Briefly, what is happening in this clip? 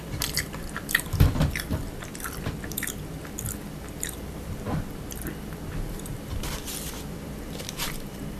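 A person chewing and crunching mouthfuls of a fried chicken sandwich, quietly, with many small sharp mouth clicks and an occasional dull knock.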